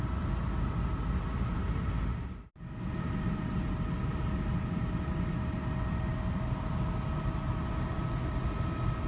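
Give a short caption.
Cabin noise of a Bell 206 JetRanger helicopter in descent: a steady Allison 250 turboshaft whine over a dense low rotor and engine rumble.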